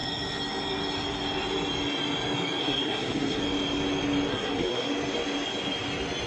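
ICE high-speed train rolling past, its wheels squealing on the rails: several steady high-pitched tones over the rumble of the wheels, a little louder about four seconds in as the rear power car goes by.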